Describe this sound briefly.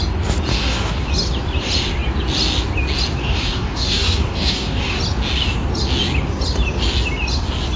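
Songbirds chirping busily, many short high calls in quick succession, over a low steady rumble.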